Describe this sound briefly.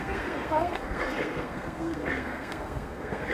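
Indistinct talk of several people in a group, softer than a close voice, with no single speaker clear.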